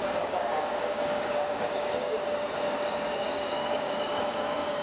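České dráhy Class 380 (Škoda 109E) electric locomotive and its EuroCity coaches rolling slowly through a station, a steady whine over running noise. Faint higher tones rise slowly in pitch from about two seconds in.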